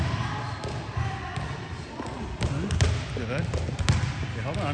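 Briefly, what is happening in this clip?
Volleyballs bouncing and being struck on a hard gym court, a string of sharp impacts at irregular intervals, with voices in the background.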